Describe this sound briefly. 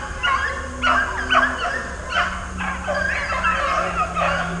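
A pack of rabbit hounds bays in full cry while trailing a rabbit.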